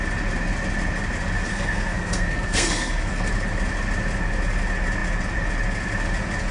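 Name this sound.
machine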